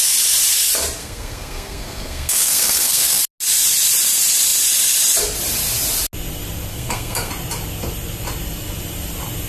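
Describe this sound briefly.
Stovetop pressure cooker whistling.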